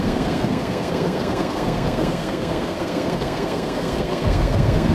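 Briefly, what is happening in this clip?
Steady rain noise with deep rumbles of thunder rolling in several times.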